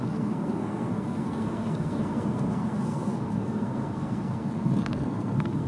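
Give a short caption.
Inside the cabin of an E46 BMW 318Ci on the move: the steady drone of its four-cylinder petrol engine mixed with tyre and road noise.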